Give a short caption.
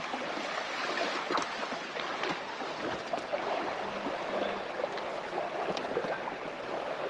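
Small wind-driven waves lapping steadily at a lakeshore, a soft even wash of water.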